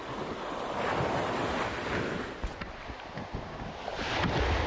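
Small waves washing up a sand-and-pebble shore, with wind buffeting the microphone; the wash swells louder near the end.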